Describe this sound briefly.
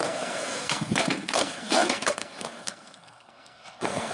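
Skateboard wheels rolling on concrete, with many sharp clacks and knocks of the board and trucks hitting the ground as tricks are tried.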